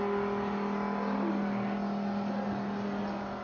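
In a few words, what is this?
excavator engine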